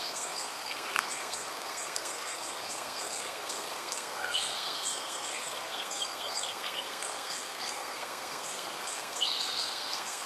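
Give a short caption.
Outdoor spring ambience of birds and insects.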